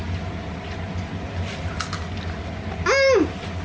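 A short high-pitched vocal exclamation about three seconds in, its pitch rising, holding, then falling, after a quiet stretch with only a faint steady hum.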